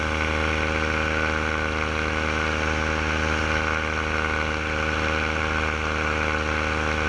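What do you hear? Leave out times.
Renegade paramotor engine and propeller running at a steady cruise throttle in flight: a constant, unchanging drone.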